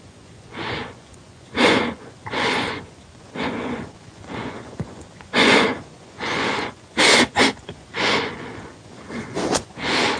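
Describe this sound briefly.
A man breathing hard through a cloth mask during push-ups.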